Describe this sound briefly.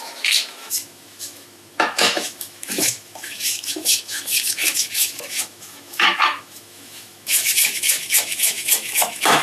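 Hands-on disassembly of a portable band saw's metal housing and handle.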